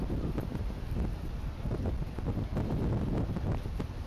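Wind buffeting the microphone: a loud, low, uneven rumble that rises and dips.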